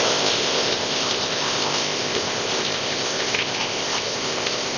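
Battered fish deep-frying in hot oil in a wok: a steady, dense sizzle, with a couple of small pops near the end.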